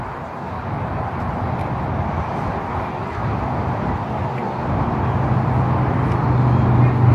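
A motor vehicle's engine drawing nearer and growing louder over outdoor background noise, with a steady low engine hum coming in about halfway through.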